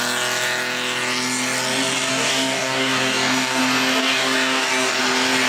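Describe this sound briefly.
A car's engine held at high revs through a burnout.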